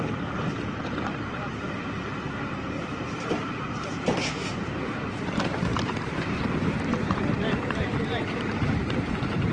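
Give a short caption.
Outdoor ambience: wind on the microphone with indistinct voices in the background and a few sharp clicks.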